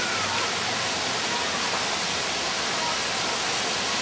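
Steady rushing hiss of outdoor noise, with faint distant voices near the start.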